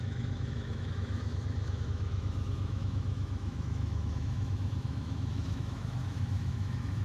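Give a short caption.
Steady low rumble of a moving car's road and engine noise, heard from inside the cabin.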